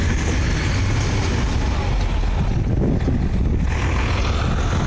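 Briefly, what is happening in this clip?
Loud, steady rumble of cars running on the street.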